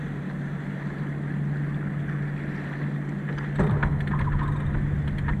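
Sailboat under way in a race: a steady low hum over a noisy wash of water and wind. About three and a half seconds in comes a sharp knock, then a run of irregular clicks for a couple of seconds, the kind of deck-gear sound made while a crew works the winches and sheets.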